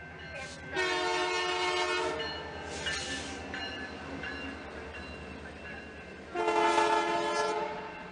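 Air horn of CP GP20C-ECO locomotive 2323 sounding two long blasts about five seconds apart as it passes through a grade crossing, a crossing warning. Under the blasts runs the steady low rumble of the locomotive's Caterpillar diesel engine as it goes by close up.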